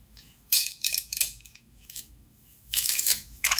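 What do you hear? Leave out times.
Peeled garlic cloves dropped one at a time into a glass measuring cup, each landing as a short, sharp clink and rattle against the glass, about a dozen in all.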